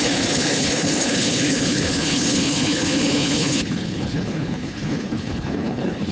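Pilatus PC-12's PT6A turboprop engine and propeller running steadily as the plane taxis, with a thin high turbine whine over the drone. About three and a half seconds in, the sound changes abruptly to a duller, more muffled engine noise.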